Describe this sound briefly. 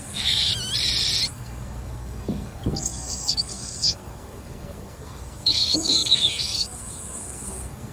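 Bat squeaking.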